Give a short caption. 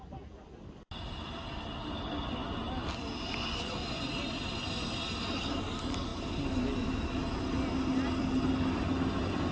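A train running on the track at a heritage railway station.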